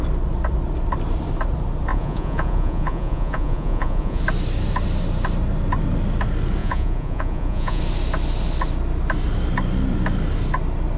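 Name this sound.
truck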